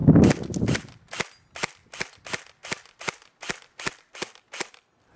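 A Crosman Pulse R-76 AK74-style airsoft rifle fired on semi-auto: a run of about ten sharp shots, evenly spaced at two to three a second, that stops about four and a half seconds in.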